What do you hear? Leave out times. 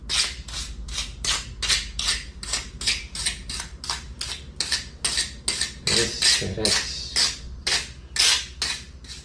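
Small steel trowel scraping and smoothing wet cement mortar over a patch in a tiled floor, in short repeated strokes.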